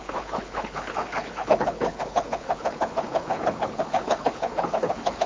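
Steam exhaust beats of a one-third-scale, 15-inch-gauge steam locomotive working a train, an even chuffing at about five beats a second.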